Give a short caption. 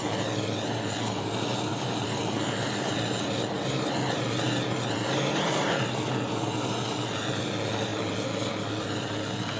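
Handheld kitchen blowtorch burning with a steady hissing flame as it sears dried mullet roe in a pan.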